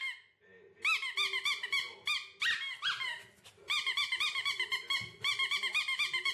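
Rubber-bulb bicycle horn squeezed over and over, giving short high squeaks that rise and fall in pitch: a few at first, then a fast unbroken run of about four or five a second through the second half.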